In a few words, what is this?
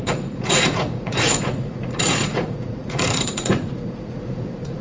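ratchet wrench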